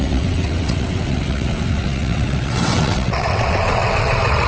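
An engine idling with a steady low rumble, with a short hiss about three seconds in.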